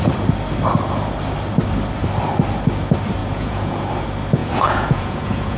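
Marker pen writing on a whiteboard: faint, irregular taps and short strokes as the word "Moreover" and a symbol are written.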